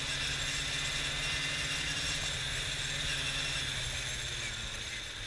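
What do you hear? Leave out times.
Quad bike (ATV) engine running at a steady cruising speed, heard from the rider's seat.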